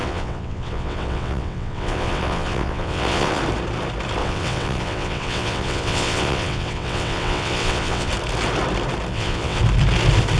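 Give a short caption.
Heavy rain drumming on a car's roof and windscreen, heard from inside the moving car over a steady low hum.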